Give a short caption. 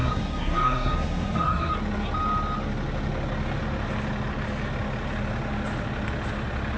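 Volvo wheel loader's diesel engine running steadily.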